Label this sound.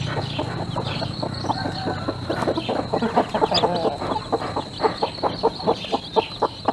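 chicken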